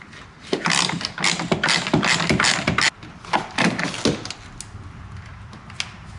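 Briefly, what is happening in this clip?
Ratchet wrench with a 10 mm socket clicking in quick runs as the nut on the negative battery terminal is loosened to disconnect the battery.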